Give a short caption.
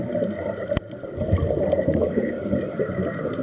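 Muffled water sound picked up by a camera held underwater: a low, uneven rushing and gurgling that swells and eases.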